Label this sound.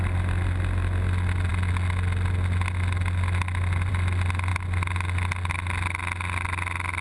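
airplane engine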